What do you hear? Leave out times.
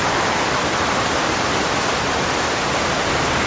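Steady rushing noise, even throughout.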